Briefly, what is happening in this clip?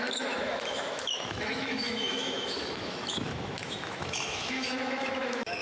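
Table tennis ball clicking off the table and bats in quick, irregular knocks during a rally, over steady chatter of voices.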